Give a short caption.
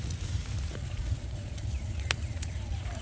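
Pork intestines sizzling over a charcoal fire, with scattered faint crackles and a low rumble of wind on the microphone.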